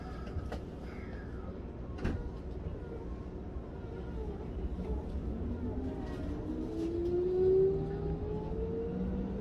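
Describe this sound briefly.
Keikyu 1500 series field-chopper train accelerating away from a station, heard from inside the car: a few clunks early on over a steady rumble.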